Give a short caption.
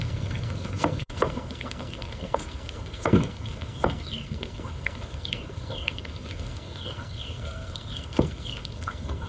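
Cleaver slicing onion and tomatoes on a wooden chopping board.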